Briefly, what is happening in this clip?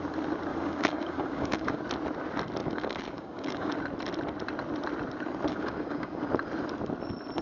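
Riding a bicycle through city traffic, heard from a bike-mounted camera: steady wind and road noise with frequent sharp clicks and rattles as the bike goes over bumps in the pavement, and motor traffic around it.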